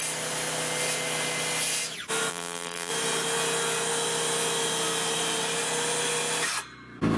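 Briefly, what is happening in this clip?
Power saws cutting a two-by-six rafter board: a steady motor run broken by short pauses.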